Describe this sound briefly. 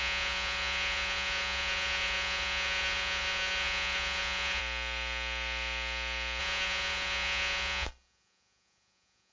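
Steady electrical mains hum in the audio system, a low buzz with many even overtones.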